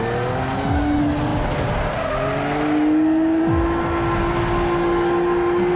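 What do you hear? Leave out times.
Drift car engine revving, dipping and climbing in pitch.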